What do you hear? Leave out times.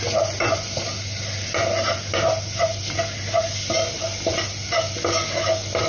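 Steel spoon stirring and scraping mustard seeds, fenugreek, dried red chillies and curry leaves frying in coconut oil in an aluminium pot, with irregular clinks of the spoon against the pot over a steady sizzle.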